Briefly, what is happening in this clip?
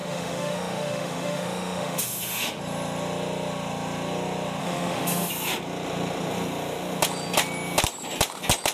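Rapid gunfire on AR500 steel pop-up targets.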